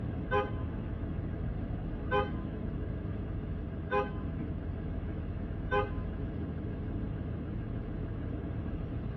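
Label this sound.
school bus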